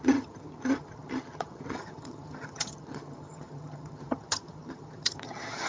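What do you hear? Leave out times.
A person bites into a dry MRE ration cracker and chews it with their mouth close to the microphone.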